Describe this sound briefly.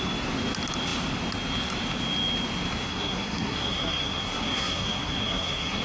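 Steady loud drone of a fire truck's engine running at the fire scene, with a thin steady high tone over it and a few short clicks.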